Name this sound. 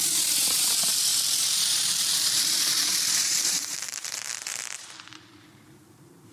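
firework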